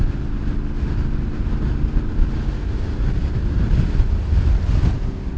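Strong gusty wind buffeting the microphone of a moving motorcycle, a heavy uneven rumble, with the Honda VFR's V4 engine droning steadily underneath at cruising speed.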